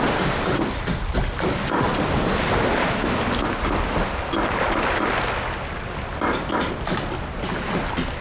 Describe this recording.
Small fishing village, Small pier, Sound of the waves, Zoom H6+ Rode NT4